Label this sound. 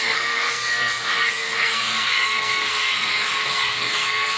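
angle grinder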